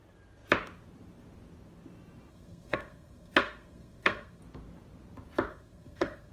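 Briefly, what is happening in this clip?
Kitchen knife slicing chayote on a cutting board.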